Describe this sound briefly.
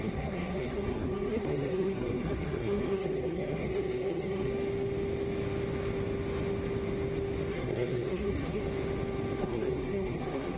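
Great Planes Edge 540 radio-control aerobatic plane's motor and propeller running steadily in flight, heard from a camera on board, with wind rushing over the microphone.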